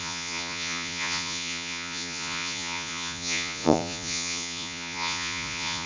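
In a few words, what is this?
water tap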